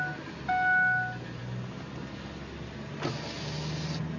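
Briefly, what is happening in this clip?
Ford F-250's 5.4-litre V8 idling, heard from inside the cab.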